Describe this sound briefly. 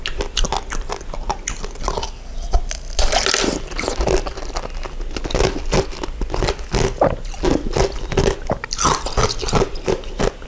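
Hard ice being bitten and chewed close to the microphone: a dense run of sharp crunches and crackles.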